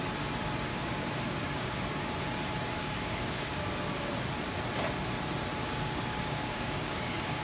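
Steady industrial machinery noise with a constant high-pitched hum and a low drone, unchanged throughout; a single short knock sounds about four and a half seconds in.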